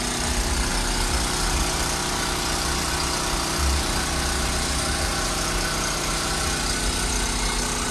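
Portable gasoline generator running steadily, a constant small-engine drone with a deep rumble underneath.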